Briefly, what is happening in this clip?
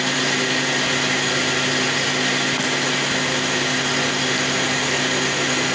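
Steady low hum with an even hiss, like a fan or small appliance running, unchanging throughout.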